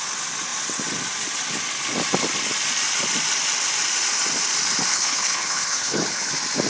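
Yamaha FZ6 Fazer's inline-four engine idling steadily, heard mostly as a faint, even hiss-like drone, with a couple of light knocks.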